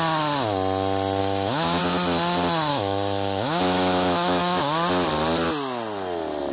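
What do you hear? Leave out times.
Two-stroke petrol chainsaw cutting through a log at high revs, its engine pitch dipping and rising again several times.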